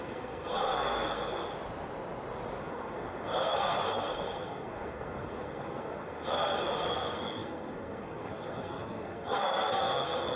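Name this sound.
breathing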